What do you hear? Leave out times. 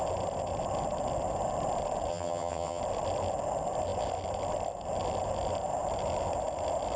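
Steady rush of wind and tyre noise on a handlebar-mounted camera as a road bicycle coasts downhill on pavement, muffled and even throughout.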